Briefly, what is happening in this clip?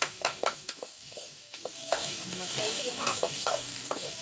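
Metal spatula scraping and tapping around a steel wok in quick, uneven strokes while lemongrass paste sizzles in hot oil.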